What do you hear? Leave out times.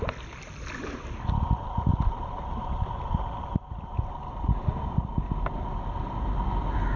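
Kayak paddle dipping and splashing in the water in irregular strokes, over a faint steady whine.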